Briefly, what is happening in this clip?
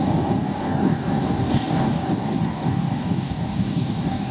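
Low, steady rumbling drone of tugboat and ship engines with a thin constant hum, over wind and water noise.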